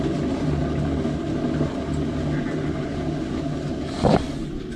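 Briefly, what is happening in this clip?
Bathroom sink tap running.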